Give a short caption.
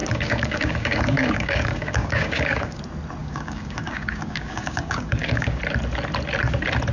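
Metal wire whisk beating a thin milk-and-egg batter in a plastic bowl, the liquid sloshing as the whisk scrapes and taps the bowl.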